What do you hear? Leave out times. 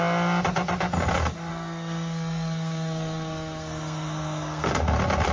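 Infiniti Q60 engine running hard on a chassis dyno through a Fast Intentions cat-back exhaust with 10-inch sport mufflers and full downpipes.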